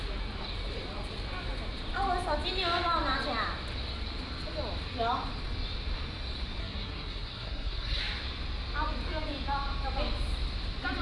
Small village, Birdsong, Traffic Sound